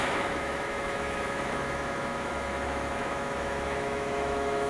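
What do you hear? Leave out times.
3000-ton hydraulic hot forming press running under load, pressing a red-hot steel plate into a dished tank head, with a steady whine of several stacked tones.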